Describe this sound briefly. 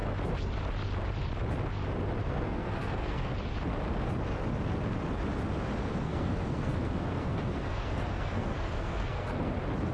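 Yamaha motorcycle cruising at road speed, heard from the rider's camera: a steady low engine drone mixed with heavy wind noise on the microphone and tyre noise.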